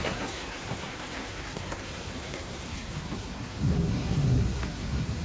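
Steady rain with scattered pattering drops. About three and a half seconds in, a low roll of thunder comes in and is the loudest sound.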